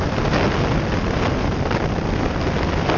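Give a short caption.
Motorcycle engine idling.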